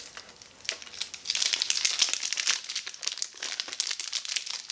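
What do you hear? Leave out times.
A block of Monterey Jack cheese grated on a stainless steel box grater over a wooden board: a run of short rasping strokes with some crinkling of the cheese's plastic wrapper.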